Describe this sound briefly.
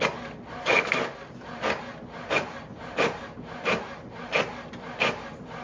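HP OfficeJet Pro 9125e inkjet printer printing a page.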